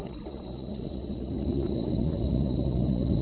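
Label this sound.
aquarium bubbles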